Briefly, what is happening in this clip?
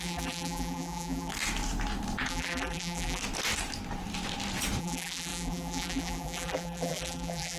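Footsteps crunching and cracking over litter and rubble: an irregular run of crunches as plastic bottles, glass and debris are trodden on.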